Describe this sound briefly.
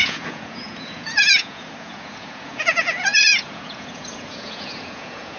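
Goat kids bleating.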